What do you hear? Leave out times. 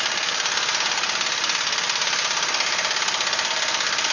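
Impact wrench hammering as it drives bolts tight on a snowplow mounting bracket: a loud, rapid, steady rattle.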